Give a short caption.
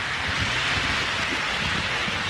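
HO scale model train rolling along sectional track: a steady hiss and rattle of wheels and cars.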